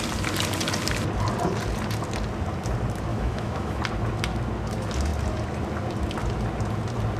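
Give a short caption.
Chopped bacon frying in its own rendered fat, a steady sizzle with many sharp pops and crackles, while a wooden spoon stirs and knocks against the pan.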